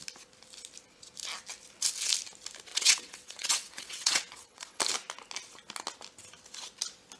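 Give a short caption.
Foil wrapper of a trading-card pack crinkling and tearing as it is ripped open by hand, in a run of irregular crackly rustles and rips.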